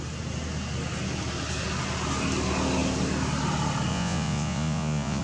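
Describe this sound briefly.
An engine running nearby.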